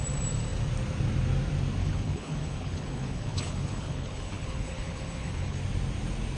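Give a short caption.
Low, uneven rumble of a car rolling slowly with its engine running, heard from inside the cabin.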